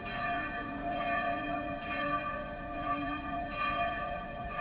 Dlouhá, Praha, Czechia - (95 BI) Distant bells with RF interferences
Binaural recording of some distant bells on Sunday made from Dlouha street.
Recorded with Soundman OKM + Zoom H2n
Praha, Česko